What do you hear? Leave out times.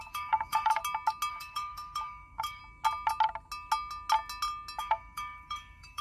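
Metal livestock bell clanking in irregular runs of quick strikes, with short lulls between the runs, as a bell worn by grazing animals does.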